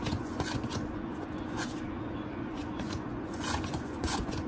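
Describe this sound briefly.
Basketball trading cards being handled and flipped through, with faint, scattered soft slides and flicks of card stock.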